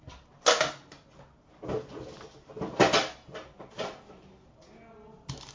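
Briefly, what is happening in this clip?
Irregular clicks and knocks from handling a metal card tin and hard plastic card holders on a glass counter as the tin is opened and emptied.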